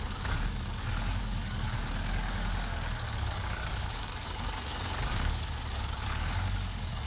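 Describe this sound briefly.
Zetor tractor's diesel engine running steadily under load as it hauls a trailer through deep mud, a loud low-pitched drone.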